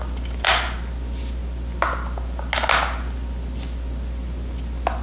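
AAA batteries being slotted by hand into the plastic battery compartment of a handheld electrical stimulation unit: several light, separate clicks and taps a second or so apart, over faint room noise.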